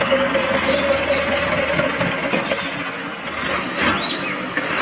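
Radio-controlled model dump truck driving over wet, muddy ground, its electric drive motor and gearbox giving a steady whine over a rough running noise. A few clicks come near the end.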